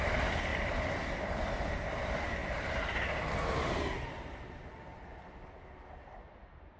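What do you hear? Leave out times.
Amtrak Acela Express high-speed trainset passing through a station at speed without stopping.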